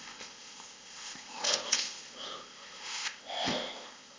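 A man breathing hard through his mouth in short, breathy puffs and gasps, a few of them from about one and a half seconds in, as the burn of the One Chip Challenge pepper chip rises in his mouth.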